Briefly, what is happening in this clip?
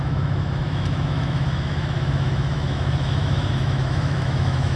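Diesel-electric freight locomotives approaching, led by an EMD SD70ACe: a steady low engine drone that slowly grows louder.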